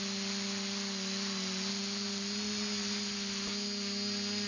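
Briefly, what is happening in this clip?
Multirotor drone's electric motors and propellers buzzing, heard from the GoPro on board. A steady hum while hovering.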